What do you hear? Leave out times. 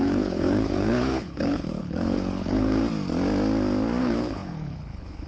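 Motocross dirt bike engine being ridden hard, revving up and dropping off again and again as the throttle is worked. Frequent clattering knocks run through it.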